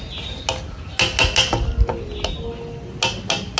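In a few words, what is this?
cutlery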